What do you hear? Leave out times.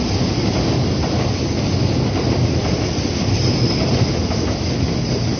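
Tokaido Shinkansen N700A trainset passing close by.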